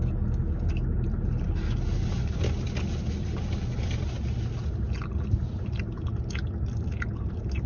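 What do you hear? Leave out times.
Close-up chewing and mouth sounds of someone eating fried street-food balls.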